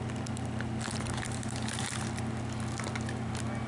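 Plastic padded mailer envelope crinkling as it is handled, in scattered short crackles that thin out in the second half, over a low steady hum.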